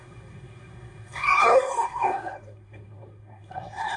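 A dog gives one loud, high-pitched call about a second in, lasting about a second and falling in pitch, and starts another high call near the end.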